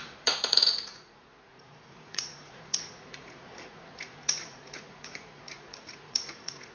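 Built-in grinder cap of a spice bottle being twisted to grind seasoning, clicking: a quick run of clicks about half a second in, then single clicks roughly every half second to a second.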